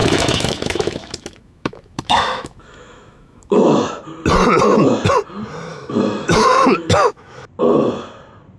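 A person's voice making vomiting noises: a long heaving retch at first, then about six short gagging retches.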